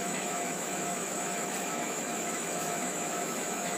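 Steady faint hiss and electrical hum with a constant high whine, the background noise of the recording, with a few faint ticks of a ballpoint pen writing on paper.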